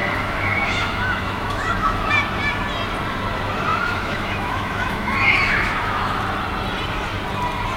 Savaanstraat, Gent, België - Sint-Barbaracollege
Children playing in the rain
Gent, Belgium